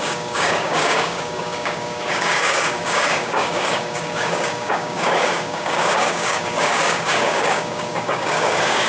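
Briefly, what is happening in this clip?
Irregular soft creaks, rubs and scuffs from a trials motorcycle as the rider holds it balanced at a standstill: suspension, tyres on concrete and boots shifting on the pegs.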